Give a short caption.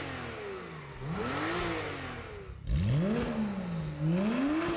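Porsche 991 Carrera 4's flat-six engine revved through its exhaust in a series of sharp blips, each rising and falling.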